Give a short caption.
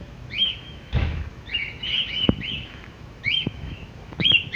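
Cockatiels giving rapid, repeated short chirping calls, many overlapping, with a few faint ticks among them.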